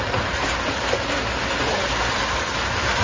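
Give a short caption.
Bottle gourd, carrots, meat and pancit noodles sizzling in a pan as a wooden spatula stirs them, with a few sharp clicks of the spatula against the pan.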